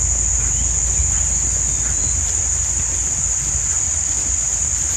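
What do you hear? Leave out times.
Steady high-pitched drone of insects in the grass, unbroken throughout, with a few faint scattered knocks.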